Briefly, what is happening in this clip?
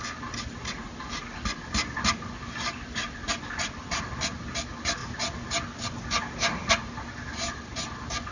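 Bare fingertip dabbing and rubbing grainy wood filler into a 3D-printed plastic part.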